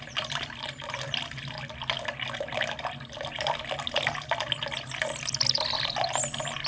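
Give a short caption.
Small fountain's stream of water splashing steadily into its pool.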